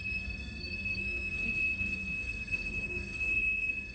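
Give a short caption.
Freight train's tank cars rolling past with a steady rumble of wheels on rail.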